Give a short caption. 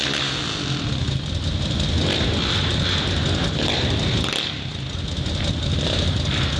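Several quad bike (ATV) engines idling in a queue.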